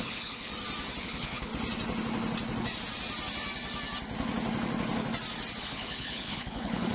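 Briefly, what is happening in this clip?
Homemade table circular saw ripping mahogany boards.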